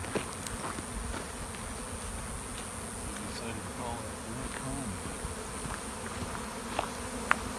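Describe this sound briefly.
Honeybee swarm in flight: a steady, faint buzzing of many bees, with a few sharp ticks.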